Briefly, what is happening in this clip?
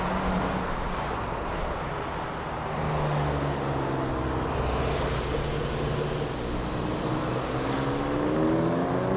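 Cars passing in street traffic. One car's engine accelerates hard.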